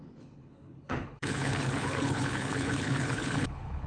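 A loud, steady rushing hiss that cuts in suddenly about one and a half seconds in and cuts off just as suddenly near the end, with a short sharp noise just before it.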